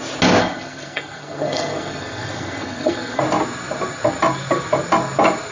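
A single sharp knock about half a second in, then a spoon working in a steel stockpot of tomato meat sauce, with a quick run of light taps and scrapes against the pot.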